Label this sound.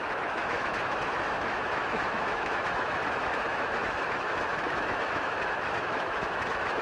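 applause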